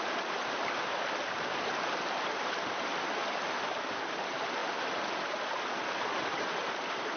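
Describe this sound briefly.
A stream running: a steady, even rush of water with no breaks or separate splashes.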